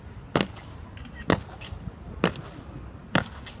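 Kremlin guards' boots stamping on stone paving in a slow goose-step march: four sharp heel strikes, about one a second.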